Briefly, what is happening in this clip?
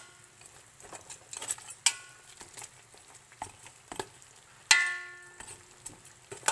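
A metal cooking spoon knocks and scrapes against the inside of a stainless steel pot as pork pieces are stirred and turned. The sharp clinks come irregularly and ring briefly.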